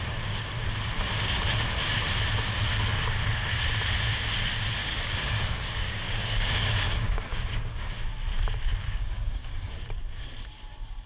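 Snowboard sliding and scraping over packed snow, a steady hiss with wind rumbling on the body-mounted action camera's microphone. The scraping eases off about six and a half seconds in, and the sound turns quieter and patchier as the board slows.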